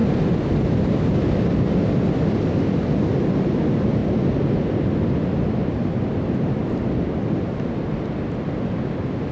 Swallow Cave, Lüdao Township - sound of the waves
Environmental sounds, sound of the waves
Zoom H2n MS +XY